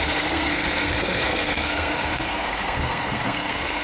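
Small LEGO electric motor running steadily with a low whir, turning a glass jar of soapy water on rubber LEGO wheels; a couple of light clicks come about halfway through.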